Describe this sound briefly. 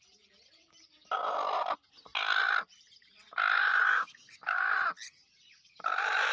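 A broody white hen sitting on her eggs gives loud, harsh protest calls, the scolding of a sitting hen being disturbed on the nest.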